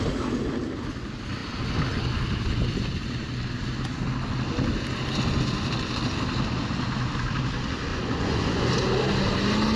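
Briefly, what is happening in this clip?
An SUV's engine running and revving as it drives through mud.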